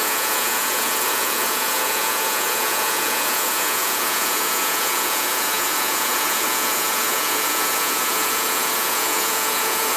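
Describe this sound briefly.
Cuisinart electric hand mixer running steadily at high speed, its beaters whipping egg yolks and sugar in a glass bowl: an even motor whine over a constant whir.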